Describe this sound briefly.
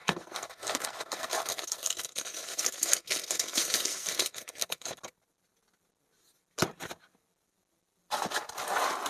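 Rustling and crinkling of packaging being handled: a paper booklet and a webcam lifted out of its foam box insert. The rustle comes in two long stretches.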